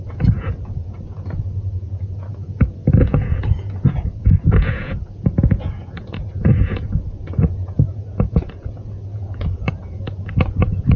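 Handling noise from a 360° camera carried on a long selfie stick while walking: irregular low thumps and clicks over a steady low hum.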